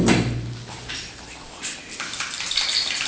Wyspa Sobieszewska, Gdańsk, Poland - Orkiestra Hałasów